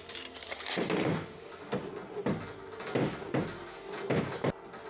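Tools and copper pipe being handled on a table: a tape measure in use and a tubing cutter being clamped onto copper pipe, heard as a series of sharp clicks and knocks, some with a short ring.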